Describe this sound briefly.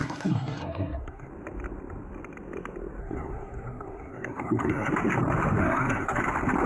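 A hooked bass thrashing and splashing at the water's surface as it is played toward the boat.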